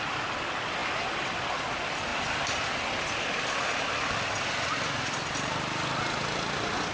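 Steady outdoor background hiss with faint, indistinct distant voices, and no monkey calls standing out.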